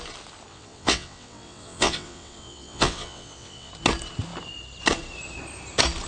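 Hoe blade chopping into hard soil, a sharp thud about once a second, seven strokes in all.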